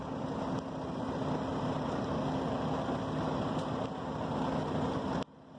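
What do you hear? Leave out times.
Fire engine's diesel engine running steadily, a constant hum under a noisy background.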